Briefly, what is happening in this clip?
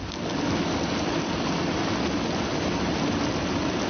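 Maple sap at a rolling boil in a large flat pan on a homemade wood-fired evaporator: a rain-like bubbling and spattering.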